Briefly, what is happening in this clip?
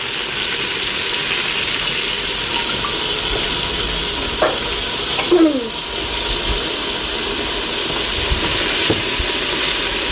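Food frying in hot oil in a pan, a steady sizzle, with a few sharp knocks of a utensil against the pan as it is stirred.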